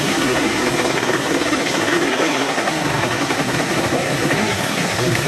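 Johnson 30 hp two-stroke outboard motor running steadily on a test stand.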